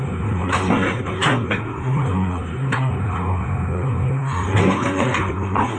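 JCB backhoe loader's diesel engine running steadily as its bucket digs at a neem tree root, with several sharp cracks and knocks, two about half a second in and a cluster about four and a half to five and a half seconds in.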